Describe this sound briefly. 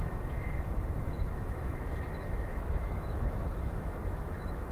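Jet airliner engine noise at a distance: a steady low rumble with a faint steady high whine over it.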